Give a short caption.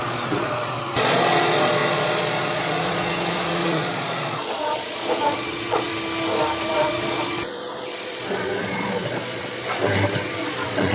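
Woodworking shop sounds.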